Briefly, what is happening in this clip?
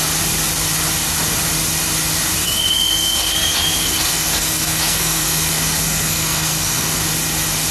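Wheat pouring in a steady rushing stream from a tipping trailer through the grate into a silo receiving pit, over a steady low machine hum.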